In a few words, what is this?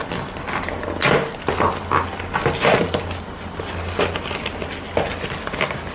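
plastic wrap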